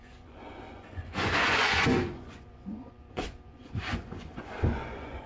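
A strong breath blown into a smoking tinder bundle, a rush of air lasting just under a second, followed by a few soft knocks.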